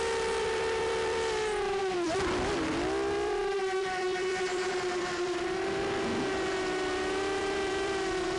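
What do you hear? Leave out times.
Quadcopter's Sunnysky 2204 2300 kV brushless motors spinning Gemfan 6-inch props, a loud buzzing whine heard through the camera mounted on the frame. Its pitch drops and snaps back up several times as the throttle is chopped and punched through acro flips and rolls.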